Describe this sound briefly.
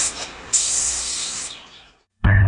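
Aerosol spray paint can.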